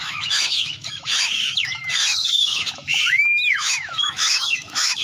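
Many birds calling at once, cutting in suddenly from silence: a dense chorus of short chirps and whistled calls that swoop up and down in pitch.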